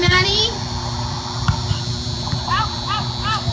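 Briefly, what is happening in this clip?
Soccer players shouting and calling to each other across the field in short, distant calls, with a few sharp thuds.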